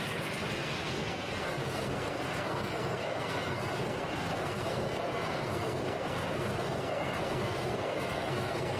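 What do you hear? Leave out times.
An EF81 electric locomotive hauling a rake of E26-series sleeper coaches passes at speed.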